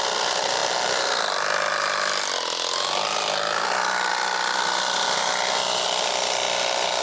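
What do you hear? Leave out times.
Battery-powered handheld tea harvesting machine running as it shears tea shoots, a steady whine of motor and cutting blades.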